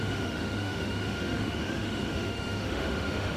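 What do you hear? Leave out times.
Steady engine drone of a military transport aircraft heard from inside its cargo cabin.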